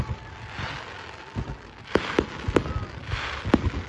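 Fireworks display: a light crack early, then several sharp bangs in the second half, with a hissing crackle between them.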